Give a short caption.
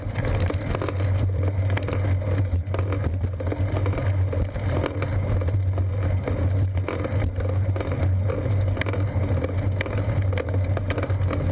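Steady low rumble of a bicycle rolling on a paved road, heard through a seat-post-mounted GoPro Hero 2 that picks up the frame's road vibration.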